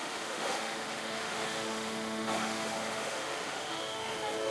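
Beluga whales vocalizing at the surface as they are hand-fed, with sustained pitched calls that have several overtones and a short high whistle about three and a half seconds in, over water sloshing and splashing at the pool edge.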